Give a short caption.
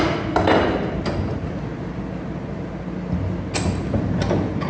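Hand file deburring the sharp milled edge of a mild steel workpiece held in a bench vise.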